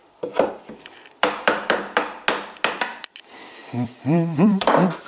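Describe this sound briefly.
Repeated sharp taps of a mallet on the edge of a glued, clamped cabinet carcass panel, knocking a joint that is not flush into line, in two quick runs.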